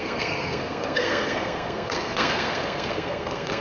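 Badminton rally: a sharp racket-on-shuttlecock hit about a second in and another just over a second later, with sneakers squeaking on the court floor near the start.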